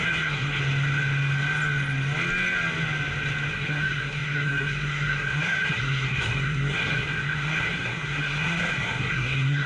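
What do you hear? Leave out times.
Snowmobile engine running at a steady cruising speed, its pitch holding nearly even with small rises and dips.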